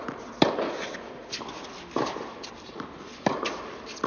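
Tennis ball struck by racquets and bouncing on a hard indoor court during a doubles rally: about six sharp pops, half a second to a second apart, each echoing in the hall.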